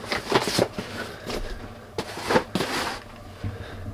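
Handling noises: a few short rustles and light knocks as boxes and small packages are moved about.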